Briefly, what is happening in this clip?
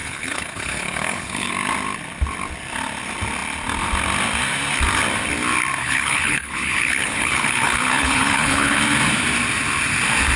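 Motocross dirt bike's engine running under throttle, heard on board over rushing wind, with frequent knocks and thumps as the bike hits the bumps of the dirt track.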